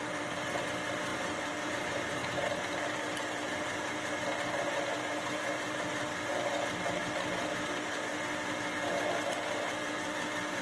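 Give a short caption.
Milling machine spindle running a 3/4-inch four-flute end mill as it slowly cuts down into extruded aluminum: a steady machine drone with several held tones.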